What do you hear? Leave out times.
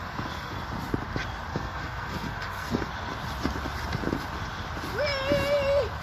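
Footsteps crunching through snow and a sled scraping along behind, a steady crunching and sliding with many small clicks. A child's short high voice sounds break in a few times.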